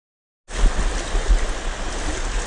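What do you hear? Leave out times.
Fast river current rushing over a shallow rocky riffle.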